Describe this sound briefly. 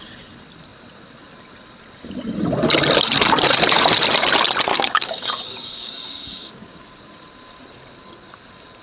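Scuba diver's exhaled regulator bubbles rushing past the camera underwater.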